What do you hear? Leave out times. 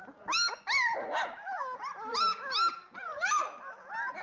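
A litter of 18-day-old Hungarian vizsla puppies whining, squeaking and yipping, many short high calls overlapping one another.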